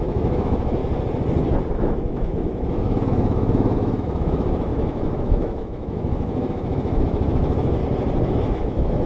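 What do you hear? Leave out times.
Motorcycle engine running steadily while riding at road speed, heard close up from the bike.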